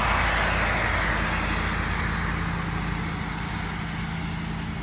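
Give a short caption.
Road vehicle noise.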